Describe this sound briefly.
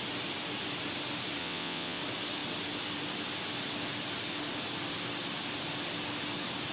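Aluminium coil processing line running, metal strip feeding through its rollers onto a recoiler.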